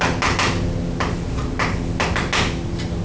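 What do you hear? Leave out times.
Chalk writing on a chalkboard: a string of short, irregular taps and scratches as letters are formed, over a faint low steady hum.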